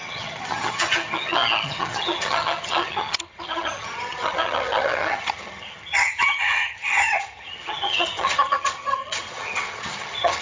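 Tân Châu chickens clucking over and over in short, broken calls, with one longer crow-like call a little before the middle.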